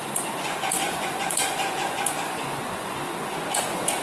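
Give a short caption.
Computer mouse buttons clicking, about a dozen short, sharp clicks at irregular intervals, over a faint steady hum.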